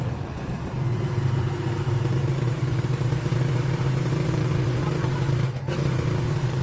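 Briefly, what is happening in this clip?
Motorcycle engine running at a steady cruise while riding along a paved road, with road and wind noise.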